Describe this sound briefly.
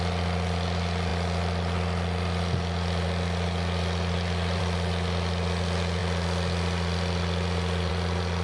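New Holland 8360's 7.5-litre six-cylinder turbocharged diesel running steadily under load, pulling a trailed sugar beet harvester. The engine gives a loud, even drone at a constant speed.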